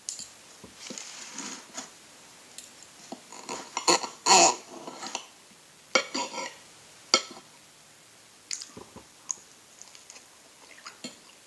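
Fork and knife cutting pancakes on a plate: scattered clicks and short scrapes of metal on the plate, the loudest cluster about four seconds in, with some chewing.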